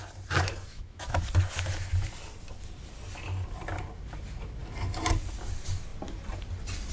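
Thick folded denim being handled at a sewing machine: irregular rustling with scattered clicks and knocks from the fabric and the machine's parts.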